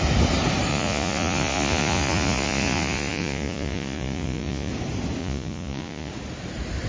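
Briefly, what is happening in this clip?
Ocean surf breaking and washing up a sand beach, a steady rushing noise mixed with wind buffeting the microphone.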